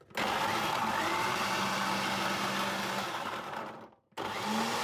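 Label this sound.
blender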